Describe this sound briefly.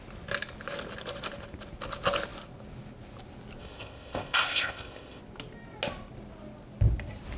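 Silicone spatula scraping thick vanilla custard from a stainless-steel saucepan into a plastic piping bag standing in a glass: a string of scattered scrapes, taps and soft knocks.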